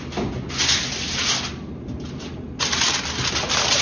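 Aluminum foil rustling and crinkling as a sheet is handled and pressed over a glass baking dish: a short crinkly stretch about a second in, then steady crinkling from about three seconds in.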